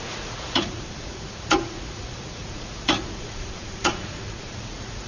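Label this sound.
clock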